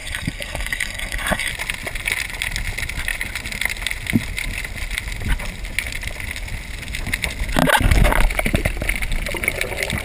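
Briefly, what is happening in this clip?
Underwater ambience heard through a camera's waterproof housing.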